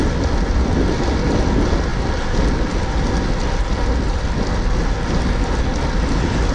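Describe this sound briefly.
Steady road traffic noise heard from a moving bicycle: cars running along a busy street under a low, even rumble.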